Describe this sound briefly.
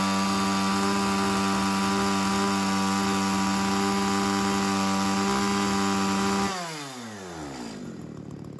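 Echo GC36 36cc two-stroke chainsaw started and revved up.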